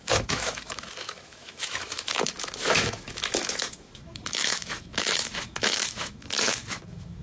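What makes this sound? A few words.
slime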